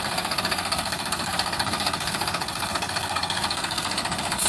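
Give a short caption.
Sonalika DI 35 tractor's three-cylinder diesel engine running steadily under heavy load, pulling a sand-laden trolley hard enough to lift the tractor's front wheels off the ground.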